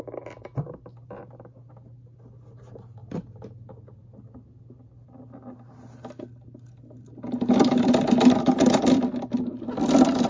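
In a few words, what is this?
vacuum cleaner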